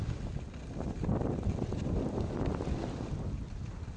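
Wind rushing over the microphone of a moving skier's camera, with skis sliding and scraping on groomed snow; the rushing swells louder for a couple of seconds about a second in.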